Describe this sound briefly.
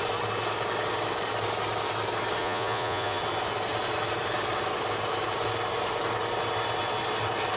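Electric hydraulic pump salvaged from an old forklift, running steadily under load and driving the hook-lift rams as they tip a loaded roll-off bin up. Heard as an even mechanical hum.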